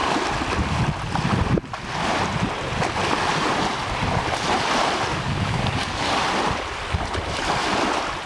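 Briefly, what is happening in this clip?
Wind buffeting the microphone with a low rumble, over small waves lapping and washing onto a sandy lake shore in slow swells.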